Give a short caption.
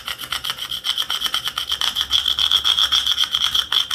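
Pressed eyeshadow powder being scraped out of its compact with the tip of a pen, in rapid back-and-forth strokes that give a steady, scratchy rasp.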